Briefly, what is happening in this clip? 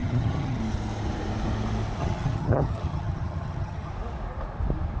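Wind on the microphone and road rumble while moving along a street, a steady low roar with scattered sharp knocks and clicks.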